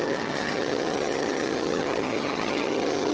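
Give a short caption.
Go-kart engine heard from on board, revving up along the straights and dropping off each time the driver lifts for a corner, over and over.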